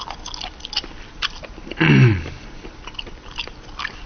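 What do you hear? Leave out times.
A person chewing food close to the microphone: many small wet clicks and smacks of eating.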